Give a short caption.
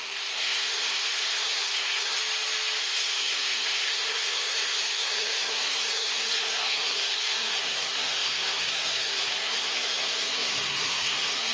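Magnetic-base drill's electric motor running steadily as its cutter bores into a locomotive's steel plate, a loud whining drone with a constant hum.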